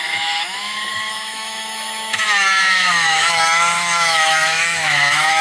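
Handheld cordless rotary tool with a sanding drum running as a steady high-pitched whine. About two seconds in it gets louder and its pitch dips and wavers as the spinning drum bears against a part clamped in a vise.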